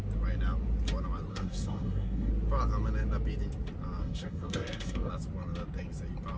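Delivery van cab noise while driving: a loud, steady low rumble of engine and road, with scattered clicks and brief bits of voice over it.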